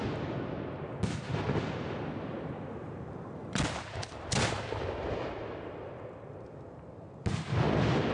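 6-inch professional display firework shells firing from mortars and bursting: about six sharp booms spaced unevenly over several seconds, each followed by a long rolling echo.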